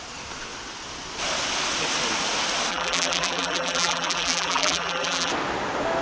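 Rushing water of a waterfall: a steady, even noise that starts abruptly about a second in and holds on through several cut shots.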